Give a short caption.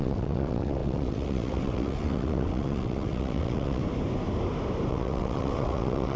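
Steady wind noise buffeting the microphone over ocean surf breaking and washing up a sandy beach.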